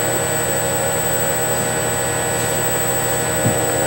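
Steady low electrical hum and hiss: room tone with the recording device's own noise, and a faint knock near the end.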